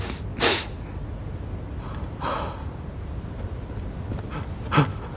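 A man weeping, drawing four short, sharp sobbing gasps for breath; the loudest come about half a second in and near the end.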